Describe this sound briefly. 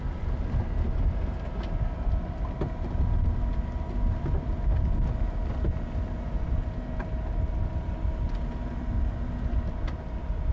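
Mercedes-Maybach G 650 Landaulet's twin-turbo V12 running as the truck drives slowly over a dirt track: a steady low rumble with scattered clicks and knocks.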